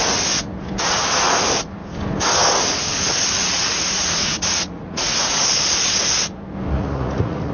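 Compressed-air siphon-feed spray gun spraying upholstery glue in short hissing bursts: four of one to two seconds each with a brief puff between the last two. The spraying stops about six seconds in.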